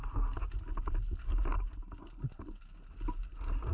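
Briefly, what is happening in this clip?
Underwater sound through a camera housing on a speargun.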